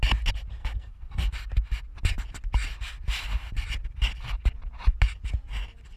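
Irregular rustling and crackling with a deep rumble underneath: handling and wind noise on a carried action camera's microphone.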